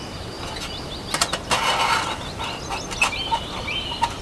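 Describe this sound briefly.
Songbirds twittering.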